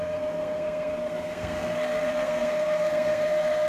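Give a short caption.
Epson L3150 ink-tank printer's mechanism running its power-cleaning cycle, flushing ink through the tubes and print head to clear clogged nozzles.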